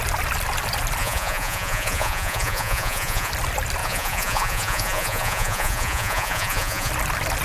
Oakville, Ontario Canada - Stream and Noise Pollution